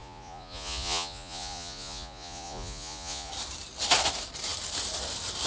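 Plastic packaging of a nylon anti-bird net rustling and crinkling as the bag is handled and opened, faint, with a short crinkle about half a second in and a longer stretch of rustling from about three and a half seconds in.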